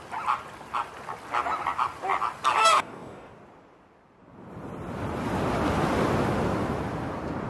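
A flock of flamingos honking, many short overlapping calls that stop about two and a half seconds in. About a second later, waves break and wash up the beach in a steady surf.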